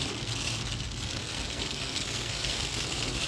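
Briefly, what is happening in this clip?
Rain on a moving car's windshield and roof, heard from inside the cabin over a steady low engine and road rumble.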